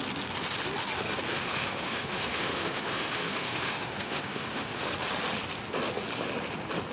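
Crackling rustle of dry leaf litter and undergrowth, a dense run of small crinkles that fades out near the end.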